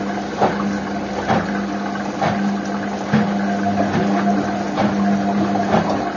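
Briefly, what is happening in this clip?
Two front-loading washing machines, a Hotpoint Ariston and a Rainford, running a wash: water swishing in the drums with scattered short clicks and knocks.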